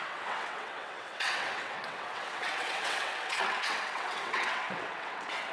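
Ice hockey play in a rink: a handful of sharp knocks of sticks and puck over a steady noisy background.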